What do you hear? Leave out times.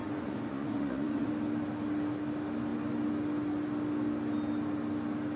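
Slow roped hydraulic lift travelling, heard from inside the car: a steady low hum with two held tones from the hydraulic power unit running.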